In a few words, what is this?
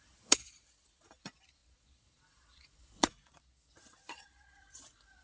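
hoe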